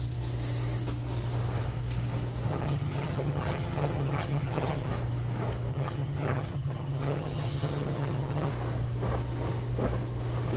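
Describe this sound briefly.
Hands patting, pressing and dragging through a bed of loose powdered gym chalk, giving a run of soft, irregular crunchy pats and swishes. A steady low hum runs underneath.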